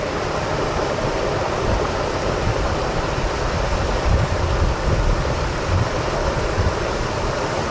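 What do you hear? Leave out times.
Steady rushing of a small waterfall cascading into a rock plunge pool on a mountain brook.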